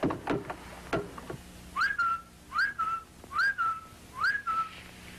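A telephone handset drops and clatters on the floor near the start. Then someone whistles four short bird-like calls through the phone, about one a second, each a quick upward slide followed by a slightly lower held note.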